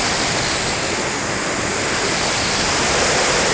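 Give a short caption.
Air rushing past a Multiplex Heron RC glider and its onboard camera in flight, with a high whine.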